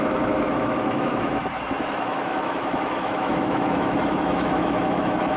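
Tree CNC knee mill running a CNC program: a steady mechanical hum with a whine at several pitches from the running spindle and axis drives.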